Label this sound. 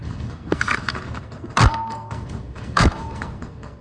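impact hits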